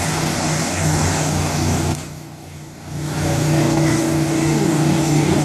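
Motorboat engines running steadily at speed, with water rushing and spraying. The rush of water drops away abruptly about two seconds in and builds back a second or so later.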